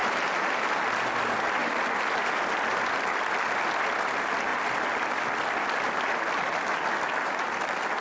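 Audience applauding steadily, beginning to die down near the end.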